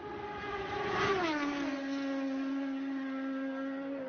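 Racing motorcycle flying past at high speed on a steady throttle: a high engine note that drops sharply in pitch as it passes about a second in, then holds at the lower pitch as it goes away.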